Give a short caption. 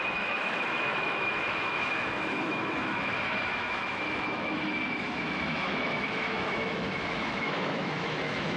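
Boeing 747-400 freighter's four jet engines at takeoff power as it climbs out, a loud steady rumble with a high whine that slowly falls in pitch as the jet passes and draws away.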